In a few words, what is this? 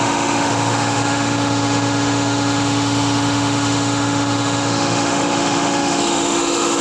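air compressor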